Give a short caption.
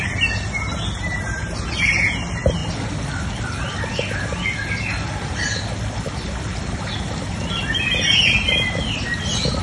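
Caged songbird singing in quick runs of chirps and short squawky notes.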